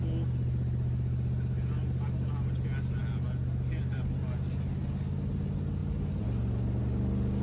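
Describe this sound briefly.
Ford 302 V8 of a 1982 F-150 under hard acceleration, heard from inside the cab.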